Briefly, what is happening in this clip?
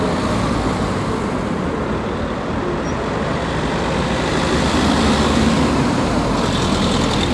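Road traffic at a roundabout: a steady wash of tyre and engine noise.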